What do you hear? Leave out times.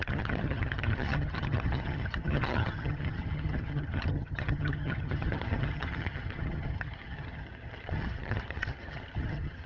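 Mountain bike descending a dirt singletrack: wind buffeting the action camera's microphone over a heavy rumble from the tyres on the trail, with frequent sharp clicks and rattles.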